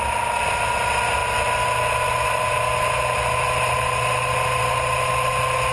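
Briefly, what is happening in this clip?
Honda CBR1000RR Fireblade's inline-four engine running at a steady cruise on the move.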